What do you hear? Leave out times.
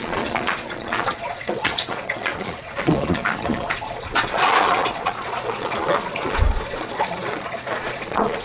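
Running water with frequent clinks and knocks of dishes being washed.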